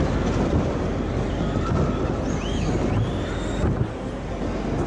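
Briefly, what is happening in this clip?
Radio-controlled cars towing model caravans racing on a carpet track.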